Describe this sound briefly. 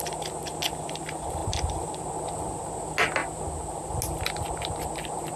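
Small glass nail polish bottles and their plastic caps clicking and tapping as they are handled and a cap is pulled off.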